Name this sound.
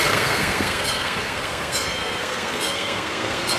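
road traffic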